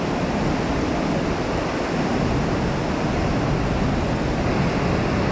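Rushing whitewater of a fast mountain stream tumbling over rocks, a loud, steady roar of water.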